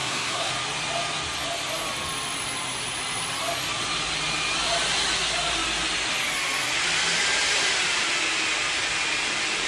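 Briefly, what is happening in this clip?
Cordless drill spinning a drum-type spring drain snake as its cable is fed into a clogged kitchen sink drain.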